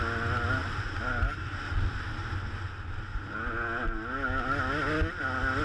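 KTM 125 EXC two-stroke enduro motorcycle at speed, its engine note climbing and then dropping back several times as the rider accelerates and shifts gear. Uneven wind rumble on the microphone sits underneath.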